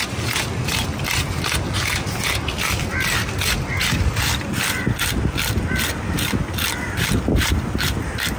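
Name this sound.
fish scaling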